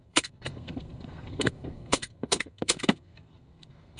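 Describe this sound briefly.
Hand-held manual staple gun driving staples through vinyl upholstery into a wooden seat back.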